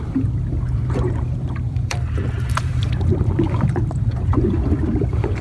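A small fishing boat's motor running with a steady low hum, along with scattered light clicks and knocks; the sharpest click comes about two seconds in.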